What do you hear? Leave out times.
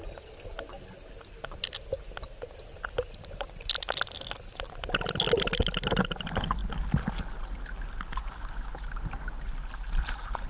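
Muffled underwater sound through a camera housing, with scattered faint clicks.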